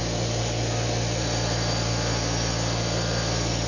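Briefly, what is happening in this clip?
Bench polishing motor running with a steady hum, a cotton buffing wheel spinning on its tapered spindle.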